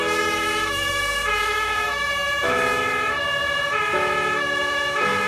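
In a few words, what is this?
fire engine siren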